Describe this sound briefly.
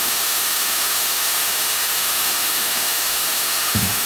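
Chopped onions, tomatoes and green chillies sizzling steadily in oil in an aluminium kadai.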